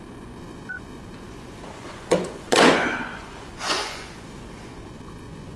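A phone handset is put down after a call: a short faint beep, then about two seconds in two sharp knocks close together, the second the loudest, as it is tossed down onto a hard surface, followed by a softer noise about a second later.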